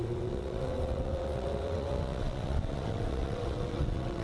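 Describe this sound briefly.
The turbocharged 657cc inline-three of a modified Suzuki Cappuccino, fitted with a bigger turbo, pulling under acceleration, heard from inside the cabin.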